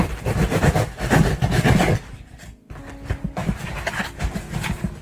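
Packing tape being torn and the flaps of a cardboard shipping box pulled open: a rough scraping tear for about two seconds, then quieter rustling and scraping of the cardboard.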